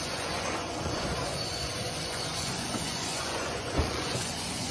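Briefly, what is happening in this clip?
A steady, even hiss of noise.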